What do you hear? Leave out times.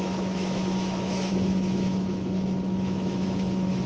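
Outboard motor of a small fishing boat running steadily under way, with wind on the microphone and water rushing along the hull.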